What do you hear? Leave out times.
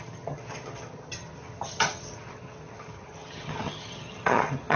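Scattered light clinks and knocks of a fork and a ceramic plate against a granite countertop.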